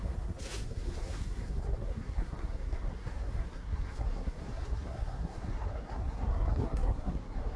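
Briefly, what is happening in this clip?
Steady wind buffeting the camera microphone at riding speed, over the rumble of mountain-bike tyres rolling on a dirt road.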